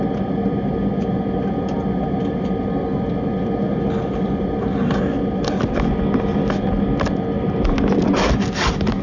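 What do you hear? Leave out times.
Steady hum of an airliner cabin while the plane taxis after landing, with idling engines and air systems holding several steady tones.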